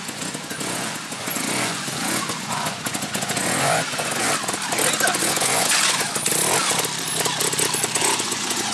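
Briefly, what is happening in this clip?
Trials motorcycle engines revving and blipping hard as riders work over a rough section.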